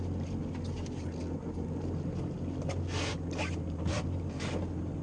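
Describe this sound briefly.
Steady low hum aboard a small fishing boat, with wind and water noise.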